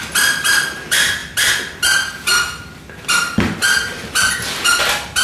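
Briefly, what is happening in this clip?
A Rottweiler walking about on a ceramic tile floor: its claws click on the tiles and its collar jingles in step.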